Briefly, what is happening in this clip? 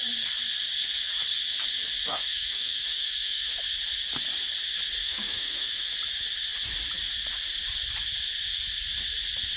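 Steady, high-pitched chorus of insects droning without a break.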